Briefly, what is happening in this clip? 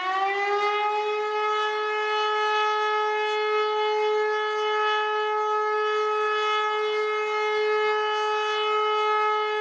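E57 electromechanical civil-defence siren sounding the German fire-alarm signal.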